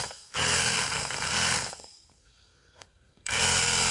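Mercedes-Benz W211 Airmatic air-suspension compressor, powered straight from test leads, running with a steady electric-motor buzz for about a second and a half. It stops with a click, then starts again about three and a half seconds in and keeps running.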